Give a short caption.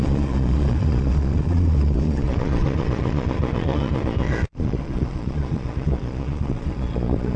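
Motorcycle engine running as the bike is ridden, heard from the rider's seat.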